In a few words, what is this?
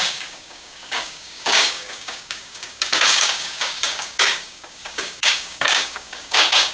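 knocking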